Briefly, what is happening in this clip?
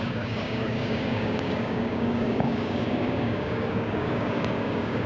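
A pack of V8 Supercars, Holden Commodores and Ford Falcons with 5.0-litre V8 engines, running in a line at safety-car pace on part throttle.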